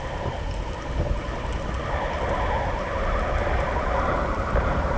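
Steady, muffled underwater noise heard through a submerged fishing camera's housing, with a sharp knock near the end.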